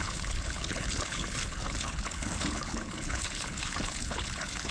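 A steady rush of water, dotted with many small drops and splashes.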